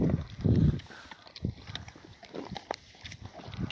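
Dogs feeding on raw wild boar meat and bones: chewing, crunching and tearing, with scattered sharp clicks. A louder low burst comes in the first second.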